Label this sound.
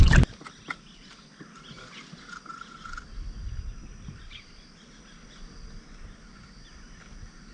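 wind, ambience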